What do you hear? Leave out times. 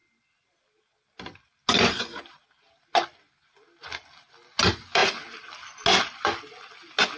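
A metal spoon clinks and scrapes against a stainless steel pan as beef strips are stirred and tossed while they fry.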